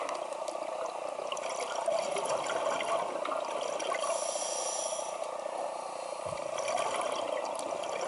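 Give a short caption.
Underwater ambience of a scuba dive.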